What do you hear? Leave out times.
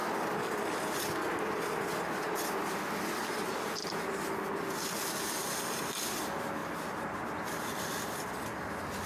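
Steel hand trowel scraping and rubbing over soft, freshly placed concrete on a vertical wall in repeated short strokes, as rock joints and texture are carved into it.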